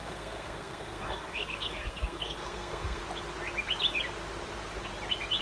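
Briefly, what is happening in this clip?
Red-whiskered bulbul singing faintly.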